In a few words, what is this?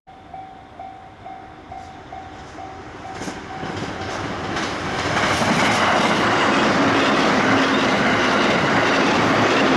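passenger train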